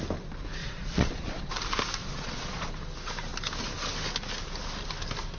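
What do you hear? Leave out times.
Black plastic garbage bags rustling and crinkling steadily as gloved hands dig through them, with a few sharp knocks of items shifting inside the dumpster.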